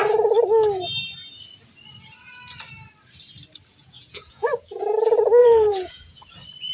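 Barbary doves (burung puter) cooing twice. Each coo is a short rising note followed by a rolling call about a second long that bends down at its end. Faint chirps of small birds come in between.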